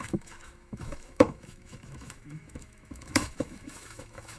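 A plastic movie disc case being handled: a few sharp clicks and knocks from the case, the loudest about one and a half seconds in and two more near three and a half seconds, over a light rustle.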